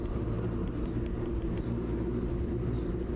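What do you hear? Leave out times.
Road traffic: motor vehicle engines running steadily.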